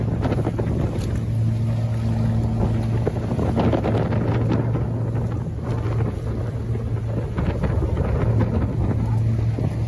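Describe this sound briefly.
A motorboat under way in rough water.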